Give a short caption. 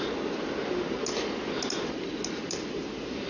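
Scattered computer mouse clicks, about fifteen at irregular intervals, some in quick pairs, as windows are dragged and arranged on the desktop. A steady low hum runs underneath.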